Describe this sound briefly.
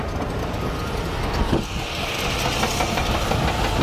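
Heavy tracked construction machinery running with a deep, steady rumble, while a backup alarm beeps in a regular on-off pattern through most of it.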